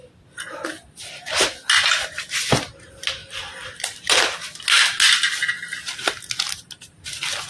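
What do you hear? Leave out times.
Plastic parcel wrap and packing tape being torn and crinkled off by hand, in irregular bursts with a few sharp clicks.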